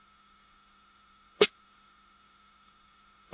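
Soloed snare sample of a beat playing back, one short, sharp hit about every two seconds, once per bar at 125 BPM: two hits, the first near the middle and the second near the end. A faint steady high tone runs underneath.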